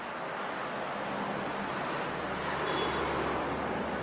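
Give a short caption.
Road traffic noise: a steady rush that grows louder as a motor vehicle passes.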